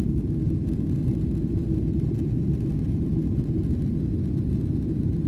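Cabin noise of a jet airliner climbing after takeoff, heard from a window seat: a steady low rumble of engines and airflow.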